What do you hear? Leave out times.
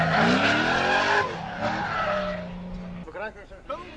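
Lexus IS300 drift car's engine revving hard, its pitch sweeping up and down again and again, over the hiss and screech of its spinning rear tyres as it slides sideways.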